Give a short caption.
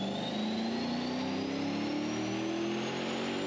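Camaro V8 with a racing camshaft running on a chassis dynamometer.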